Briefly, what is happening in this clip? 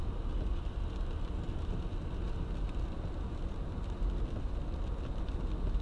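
A car driving on a wet road in the rain, heard from inside the cabin: a steady low rumble of engine and tyres with a hiss of spray and rain.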